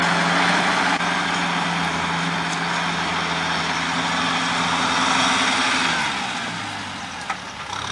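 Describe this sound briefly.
Kubota L5018 tractor's four-cylinder diesel engine running steadily under load while pulling a rotary tiller through the soil.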